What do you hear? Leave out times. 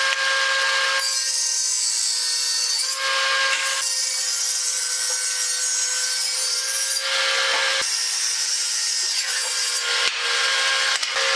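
Hitachi combination woodworking machine's table saw running with a steady tone.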